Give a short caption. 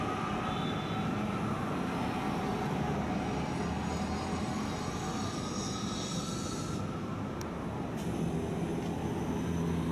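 Fire rescue truck's siren wailing in slow rises and falls, with blasts of its air horns, heard over city traffic.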